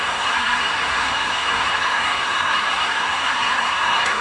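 Electric heat gun running steadily, its fan motor whining over the rush of blown air. It is switched off about four seconds in, and the whine falls in pitch as the motor winds down.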